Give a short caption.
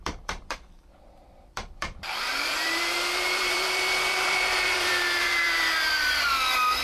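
Fine-toothed hand saw cutting a wooden handle scale clamped in a vise.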